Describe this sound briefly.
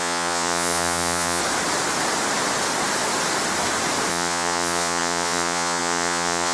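Mountain waterfall pouring down a rocky gully: a loud, steady rush of falling water that does not let up.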